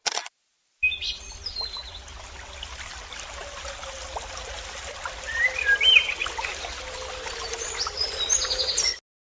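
A short burst of noise, then birds chirping and calling over a steady hiss like running water; the ambience cuts off suddenly near the end.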